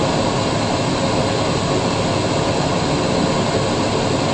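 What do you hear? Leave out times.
A steady, even rushing noise with no distinct events, constant in level throughout.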